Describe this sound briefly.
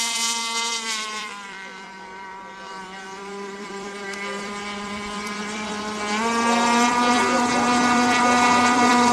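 RC speedboat's motor running at high speed as a steady high whine.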